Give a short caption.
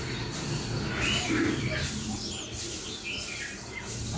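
Small birds chirping faintly.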